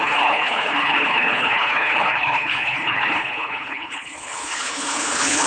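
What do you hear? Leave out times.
Forage chopper driven by a 6.5 hp petrol engine, running steadily while grass stalks are fed through its rollers and six-blade cutter.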